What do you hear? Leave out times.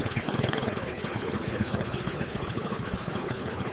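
Fiat 480 tractor's diesel engine running steadily at low speed, with a fast even low pulse, as it pulls a heavily loaded sugarcane trolley.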